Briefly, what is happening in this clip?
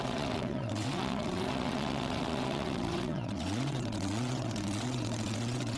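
Modified mini rod pulling tractor's engine, heard from the driver's seat, running at full throttle.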